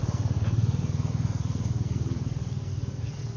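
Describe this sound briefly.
A small engine, like a motorcycle's, running steadily with a low, fast, even pulse.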